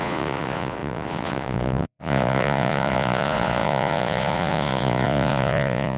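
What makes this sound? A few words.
car engine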